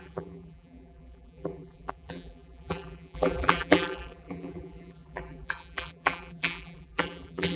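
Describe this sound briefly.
Wooden parts of a toy 4x4 car clacking and knocking against each other and the tabletop as they are fitted and set down.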